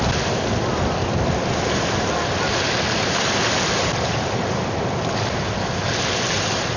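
Ocean surf breaking over the reef: a steady rush of whitewater, with wind on the microphone.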